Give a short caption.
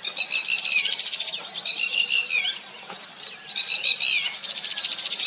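Birds calling outdoors.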